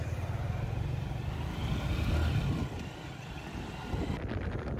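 Small motorcycle taxi's engine running under way, heard from the pillion seat, with wind rushing over the microphone; the wind turns choppy and buffeting over the last second or so.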